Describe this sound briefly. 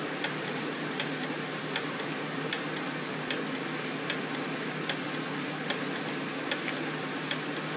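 Weeden #34 toy steam engine running slowly.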